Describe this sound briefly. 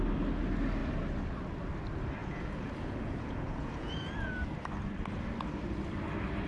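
Steady outdoor background noise with wind on the microphone.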